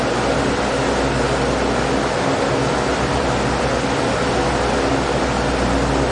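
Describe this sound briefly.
A steady hum and hiss of running machinery or electrical noise, with a constant mid-pitched tone and a low drone, unchanging throughout.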